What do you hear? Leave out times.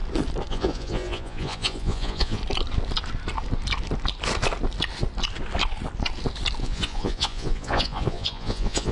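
Close-miked eating sounds of abalone: a dense, irregular run of wet clicks and smacks from chewing and handling the shellfish.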